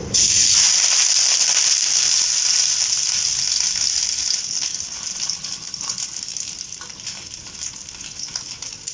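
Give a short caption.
A patty sizzling in hot oil in a frying pan.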